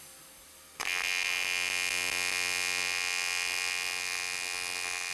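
AC TIG welding arc on aluminum, from an Eastwood TIG 200 LCD inverter welder: the arc lights about a second in and then holds a steady, a little loud buzz as the bead is run.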